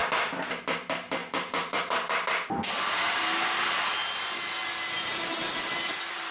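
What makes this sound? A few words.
circular saw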